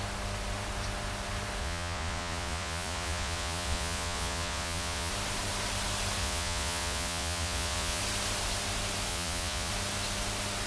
Srem, near hospital - transformer chamber among bushes
recorder near a transformer chamber. i like the blend between the straight forward, symmetric buzz of the transformer and the eclectic, unidirectional chirp of nature and hissing wind
Gmina Śrem, Poland, 12 August, 10:21